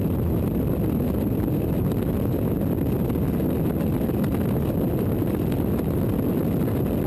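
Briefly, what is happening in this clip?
Four-cylinder engine of an open-topped Mazda MX-5 running hard at speed, mixed with heavy wind buffeting on the microphone. The sound is loud and steady.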